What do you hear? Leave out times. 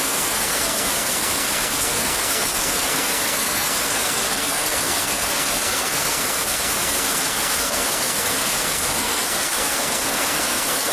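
Steady rain falling: an even hiss with occasional slightly louder drops.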